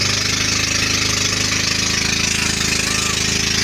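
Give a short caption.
Engine of a motorized outrigger boat (bangka) running steadily under way, with water rushing and splashing along the hull.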